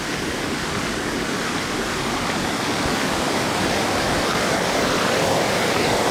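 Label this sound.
waterfall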